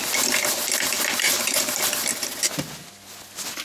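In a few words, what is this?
milling machine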